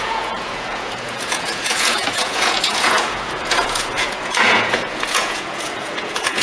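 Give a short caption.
Kitchen knife tapping on a plate and cutting into a crisp deep-fried kachori.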